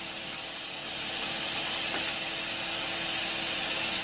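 Bee vacuum running steadily while its hose sucks live honeybees off the comb of a feral hive: a constant motor hum with a thin high whine over it, and a few faint ticks.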